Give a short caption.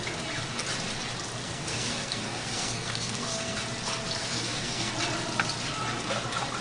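Steady shop-kitchen background noise: a constant low hum with scattered small clicks and clatter.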